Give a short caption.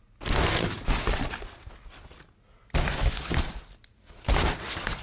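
Cardboard being struck repeatedly: dull thunks in separate bursts with short pauses between them. Some bursts are a single sharp hit, others a longer run of quick hits.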